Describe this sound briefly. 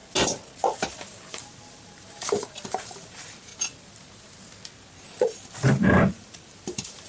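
Bamboo tubes being stood one by one in a stainless steel pot: scattered light knocks and taps of bamboo against the steel.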